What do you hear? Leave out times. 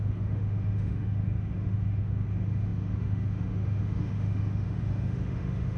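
Steady, continuous low rumble of a ship's engines and machinery running.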